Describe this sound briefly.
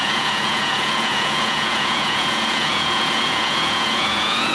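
Kawasaki ZX-10R inline-four engine idling on a test run after a rebuild.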